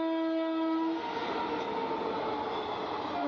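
Indian Railways electric locomotive horn sounding a long blast as the train passes, then the coaches rolling by with a clickety-clack. A second, slightly lower-pitched horn blast begins about three seconds in.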